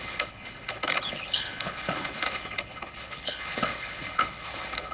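Plastic-gloved hands mixing and squeezing shredded green papaya in a metal tray: an irregular wet, crackling rustle with scattered sharp clicks, the loudest two near the end.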